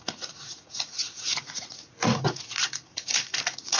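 Trading cards being handled and shuffled by hand: soft rustles and small clicks of card stock, with one louder tap a little over halfway through.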